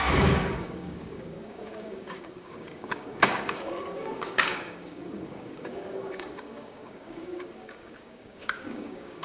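Handling noise from a refrigerator's main control board and its plastic wire-harness connectors: a rustling scrape at the start, then a few sharp clicks as plugs are worked loose or seated.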